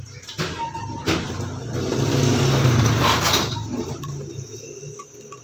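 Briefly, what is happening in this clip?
Cordless drill driving a reciprocating-saw adapter head.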